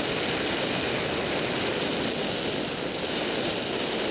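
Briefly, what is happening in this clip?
Wind rushing over the microphone of a camera riding on a bicycle at speed.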